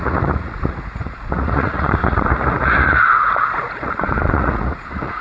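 Wind rumbling on the microphone, with scattered light knocks and a brief higher sound about three seconds in.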